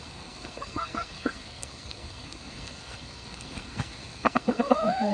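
Backyard chickens clucking softly: a few faint clucks about half a second in, then a quick run of clucks and a drawn-out call near the end.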